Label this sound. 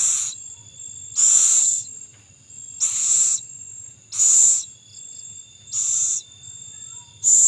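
owlet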